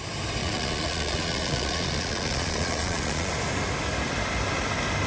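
Steady rushing noise with a low rumble, fading in at the start: wind on the microphone outdoors.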